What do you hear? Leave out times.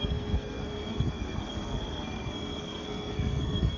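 Electric passenger train pulling out of the station, heard from on board.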